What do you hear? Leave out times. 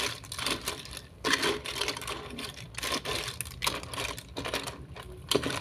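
Lala clam shells clinking and clattering against one another and the pot as they are stirred with a wooden spatula: a rapid, irregular run of small clicks.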